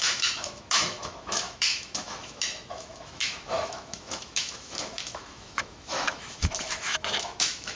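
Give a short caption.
Irish Setter pawing and scrabbling at a ball stuck under a cart: an irregular run of scratches and knocks, with brief whimpers now and then.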